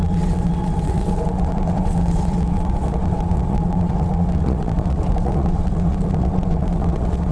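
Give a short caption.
Interior running sound of an Odakyu 60000 series MSE Romancecar motor car (Toshiba IGBT-VVVF drive, fully enclosed traction motors) travelling steadily: a continuous rumble of wheels on rail with a steady low hum. The level stays even throughout.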